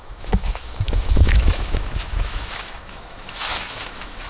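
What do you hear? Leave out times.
Footsteps on a path covered in dry leaves, with two spells of loud low rumble on the microphone.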